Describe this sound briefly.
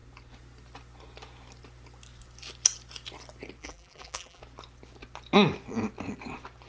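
Close-miked chewing of crispy fried food in a spicy sauce: wet mouth sounds with scattered sharp crunches and clicks.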